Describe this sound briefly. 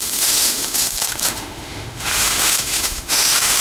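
Dry leaves crackling and rustling as handfuls are dropped and pressed into a plastic bucket.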